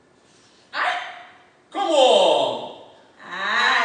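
Singers' voices in a vocal sextet: a short breathy exclamation about a second in, then a voice gliding steeply down in pitch like a sigh, then voices holding a sustained chord rich in overtones from about three and a half seconds in.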